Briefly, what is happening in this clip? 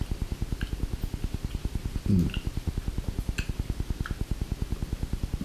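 Eating with a fork from a plastic food container: faint chewing and a scatter of light clicks of the fork.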